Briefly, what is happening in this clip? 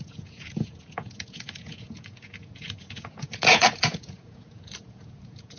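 Tesafilm clear adhesive tape pulled off and torn in short strips.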